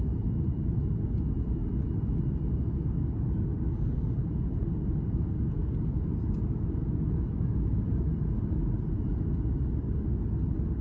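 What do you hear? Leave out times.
Steady low cabin roar of a Boeing 737-8 MAX in descent on approach with flaps extended, heard from a seat behind the wing: airflow and its CFM LEAP-1B engines, with a faint steady high whine over it.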